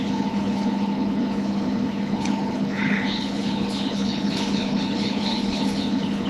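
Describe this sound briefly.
A steady low mechanical hum.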